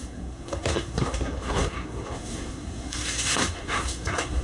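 Dogs waiting for food make small noises: a sharp click about a second in, a few soft taps, then a breathy huff or sniff around three and a half seconds.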